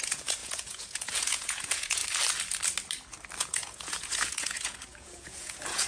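Plastic crinkling and crackling in quick sharp clicks as dry cat food is handled and set out in clear plastic trays, busiest in the middle.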